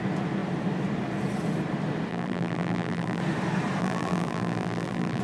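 Steady road and engine noise of a moving car heard inside its cabin, a low even rumble. A couple of faint clicks near the end.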